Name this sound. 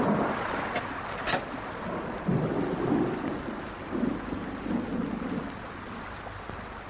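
thunderstorm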